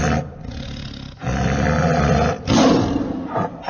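Tiger roaring: a string of loud, rough roars one after another, the loudest about three seconds in.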